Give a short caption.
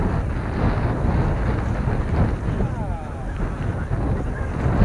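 Wind buffeting the camera microphone with a heavy low rumble, over the thuds of footsteps on sand.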